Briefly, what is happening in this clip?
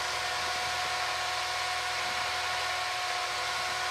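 Jeep Wrangler LJ's engine running at low speed as it crawls through snow, heard faintly as a steady low hum under an even hiss.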